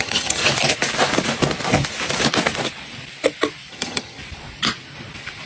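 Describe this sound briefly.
Small plastic cosmetic bottles and caps being handled and set down: a series of sharp clicks and taps.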